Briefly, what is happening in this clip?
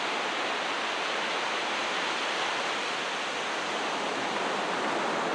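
Calm ocean waves breaking on the shore.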